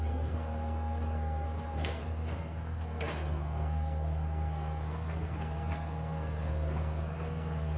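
Diesel engine of a Deere tracked excavator running steadily while it digs out tree stumps, with two sharp knocks about two and three seconds in.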